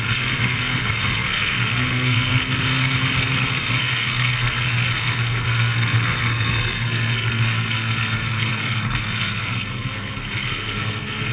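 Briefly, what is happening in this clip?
Sport motorcycle ridden at speed, heard from a GoPro mounted on the bike: steady wind rush over a low engine drone whose pitch shifts a little now and then.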